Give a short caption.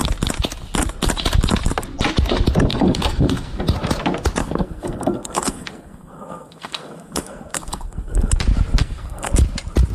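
Gunshots fired at close range in irregular strings, some rapid, some spaced.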